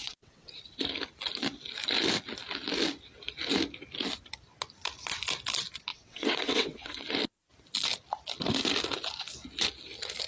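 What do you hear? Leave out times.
Close-miked eating of a chocolate-coated ice cream bar: the hard chocolate shell crackling and crunching as it is bitten and chewed, with wet mouth and lip sounds.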